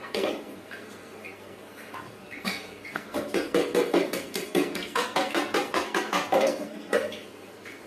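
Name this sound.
tapping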